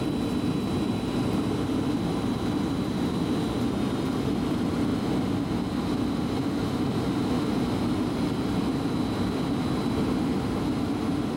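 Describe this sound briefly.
Steady jet airliner noise heard from inside the passenger cabin during the descent to land: an even roar of engines and airflow, with a faint high whine riding on top.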